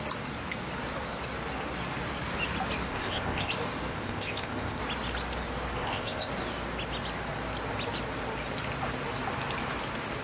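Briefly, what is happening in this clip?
A group of ducklings peeping continually as they swim in a tub of water, with small water splashes over a steady background hiss.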